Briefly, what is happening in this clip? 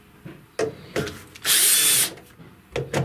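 Small clicks and knocks of brass pipe fittings being handled and fitted.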